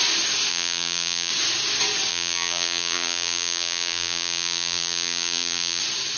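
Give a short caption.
Sliced onions sizzling steadily in hot oil in a pressure cooker pan while being stirred with a metal spatula, with faint scrapes of the spatula on the pan.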